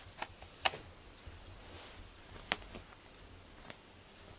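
A cat playing with a string toy on a quilted mat: a few sharp taps and clicks, about four in all, the loudest about a second in and near three seconds, over a low steady rumble.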